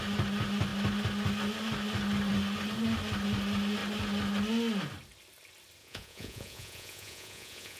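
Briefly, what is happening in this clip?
Electric countertop blender grinding dried chilli, chilli and ginger into a smooth paste: a steady motor hum with a fast rattle, its pitch wavering briefly a few times under the load.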